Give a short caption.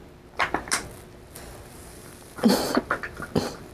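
Phone handling noise: the microphone brushing and scraping against clothing as the phone is moved, an irregular run of short rustles and clicks.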